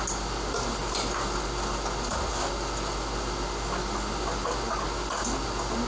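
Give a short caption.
Irregular light clicks and taps, about a dozen, over a steady low hum: hands handling computer hardware and cables.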